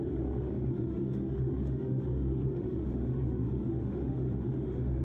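Airliner engines droning steadily, heard inside the passenger cabin as the plane rolls along the ground ahead of takeoff, with a low hum under a broad rush of noise.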